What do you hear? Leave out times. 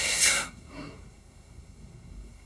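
Scissors snipping hair.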